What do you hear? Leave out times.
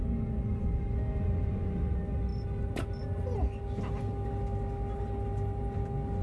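Bus running in traffic, heard from on board: a steady engine and road rumble with a constant hum.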